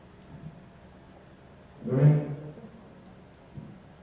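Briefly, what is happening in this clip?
A steady background hiss with a faint low hum.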